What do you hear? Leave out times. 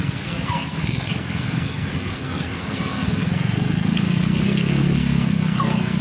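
Open-air ambience.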